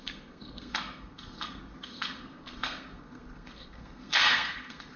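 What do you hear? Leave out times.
Scattered clicks and knocks of hands and tools working on a tractor.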